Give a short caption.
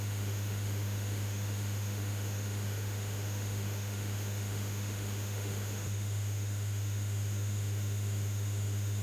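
KC-130J Super Hercules turboprop engines running with propellers turning, a steady multi-tone hum.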